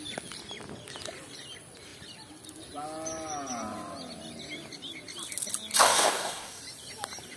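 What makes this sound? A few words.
cast net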